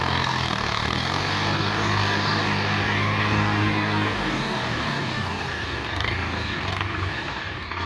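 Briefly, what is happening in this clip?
Sonalika DI 50 RX tractor's diesel engine running hard as the stuck tractor tries to pull free. The revs hold high with a brief dip.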